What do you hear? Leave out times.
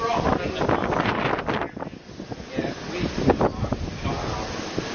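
Wind buffeting the microphone high on an open tower, with indistinct voices talking in snatches.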